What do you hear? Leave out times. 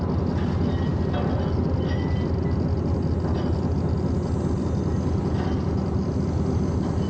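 Truck engine idling, a steady low rumble heard from inside the cab, with a few faint knocks now and then.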